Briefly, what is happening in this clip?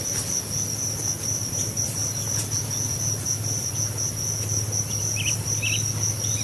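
Forest insects trilling in a faint, steady, high-pitched fast-pulsing drone.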